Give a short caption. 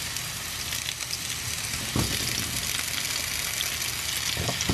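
Onion and carrot frying in hot oil in a frying pan, a steady sizzle as they lightly brown.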